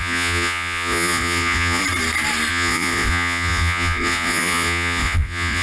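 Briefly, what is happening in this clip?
Dirt bike engine being ridden hard, its pitch rising and falling continuously as the throttle is opened and closed, with a few sharp knocks along the way.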